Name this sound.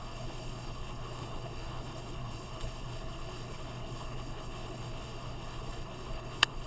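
background hum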